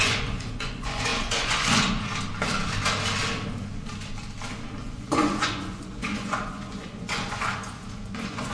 Ostrau Stasi Alternate Command Center
Stasi, bunker, abandoned, DDR, orchard, ruin, Background Listening Post